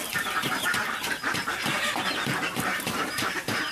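Stone pestle pounding dry powdered ingredients in a heavy stone mortar: a steady beat of dull knocks, about three strikes a second.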